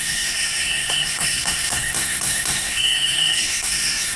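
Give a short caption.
Steady chorus of forest insects.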